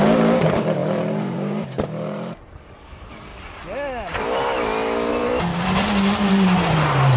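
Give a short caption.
Rally car engines revving hard in a run of short clips. Each engine note climbs and drops repeatedly through gear changes and lift-offs, and the sound cuts off abruptly between clips.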